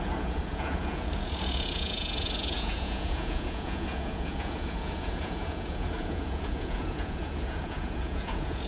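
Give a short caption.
Freight train cars rolling past with a steady low rumble.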